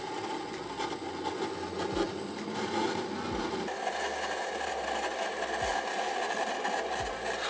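Steady hum of an Atmos wood boiler's draught fan, pulling air through the firebox, with the hiss of a handheld gas torch lighting paper and kindling. The sound shifts in tone about three and a half seconds in.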